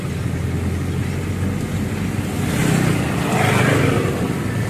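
A road vehicle passing close by, its noise swelling and fading about three to four seconds in, over a steady low hum.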